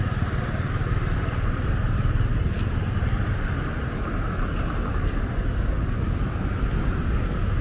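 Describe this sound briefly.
Street ambience of road traffic with motorbikes going by, a steady low rumble throughout.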